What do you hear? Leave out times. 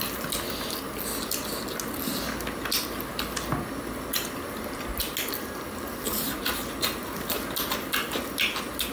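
Close-up eating sounds of a mukbang: chewing, lip smacks and fingers working rice on a plate, heard as many short, sharp clicks throughout.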